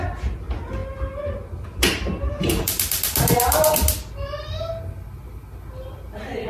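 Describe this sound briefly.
A gas stove's spark igniter ticks rapidly as the burner is lit: a single click.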